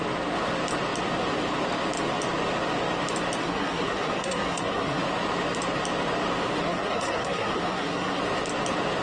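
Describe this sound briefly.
A 1990s Holmes ceramic space heater running on high heat: its fan blows a steady rush of air over a constant low motor hum.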